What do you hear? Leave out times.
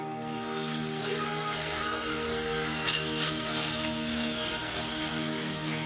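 Wood lathe coming up to speed with a rising whine.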